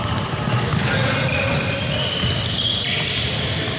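Basketball game on an indoor court: the ball bouncing on the floor, with short high squeaks of shoes and a hum of faint voices in the hall.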